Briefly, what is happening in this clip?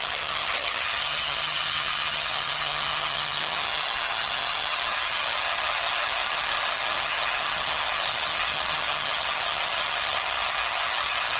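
Diesel engine of a 1993 International 8100 single-axle dump truck running steadily with a knocking clatter while the hydraulic hoist tips the dump bed up.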